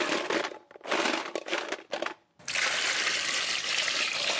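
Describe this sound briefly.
Water pouring into a stainless steel bowl of snails, splashing over the shells.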